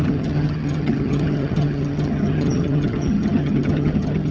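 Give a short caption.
A 7¼-inch gauge live-steam miniature locomotive running along its track, heard from the footplate: a loud, steady rumbling ride.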